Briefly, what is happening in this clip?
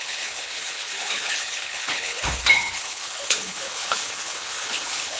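Leafy greens sizzling as they stir-fry in a hot wok over a wood fire, with a metal spatula clicking and scraping against the wok as they are turned.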